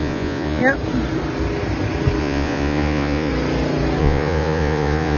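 A motor running steadily close by, a continuous mechanical hum over a low rumble.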